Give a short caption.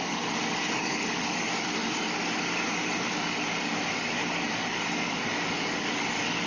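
JCB backhoe loader's diesel engine running steadily, its pitch even throughout.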